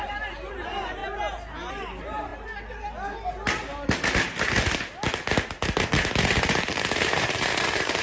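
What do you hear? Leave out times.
Crowd voices.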